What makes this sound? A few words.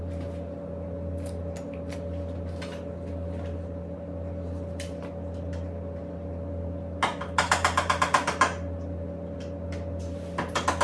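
utensil on cup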